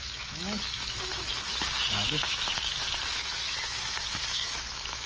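Tuyo (salted dried fish) frying in hot oil in a pan, a steady sizzle.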